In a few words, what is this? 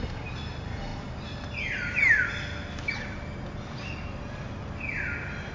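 animal calls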